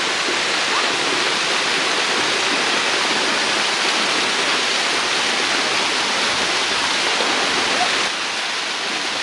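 Klong Chao waterfall: several streams of water falling over a rock face into a pool, a steady rushing that drops slightly in level near the end.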